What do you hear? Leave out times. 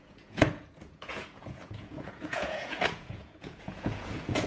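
Trainers and cardboard shoe boxes being handled: irregular knocks and thumps mixed with short rustling noises.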